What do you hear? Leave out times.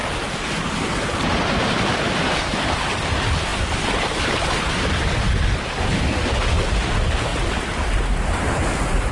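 Sea rushing and breaking around a sailing yacht under way in a fresh 18–20 knot breeze, with wind gusting over the microphone. The rush swells and eases.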